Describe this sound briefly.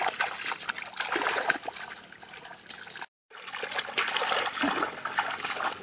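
Hands splashing and sloshing through shallow muddy water and mud while groping for fish, a busy run of irregular splashes.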